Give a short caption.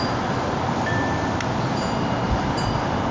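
Scattered clear ringing tones, one or two at a time at several different high pitches, over a steady background rumble and hiss.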